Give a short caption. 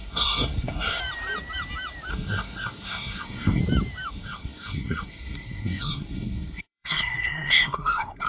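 Herring gulls calling: rapid series of repeated yelping calls from several birds at once.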